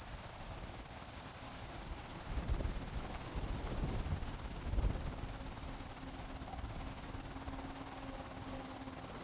Chaumont-Gistoux, Belgique - Criquets
Criquets sing in the shoulder, impossible to see, but what a concert... It's the summer signal in our countrysides. At the end of the recording, especially one is very nervous !
Chaumont-Gistoux, Belgium